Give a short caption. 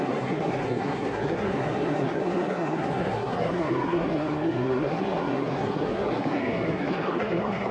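A pack of winged sprint cars racing on a dirt oval, their V8 engines running loud and steady in a dense, overlapping drone, the pitch swelling and falling as cars pass through the turns.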